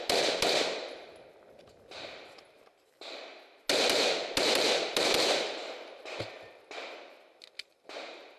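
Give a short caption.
Close-range semi-automatic rifle fire in quick pairs and short strings of shots, about seven strings with short pauses between them, each string trailing off in echo.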